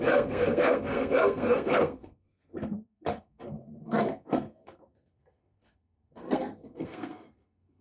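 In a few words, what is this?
hand saw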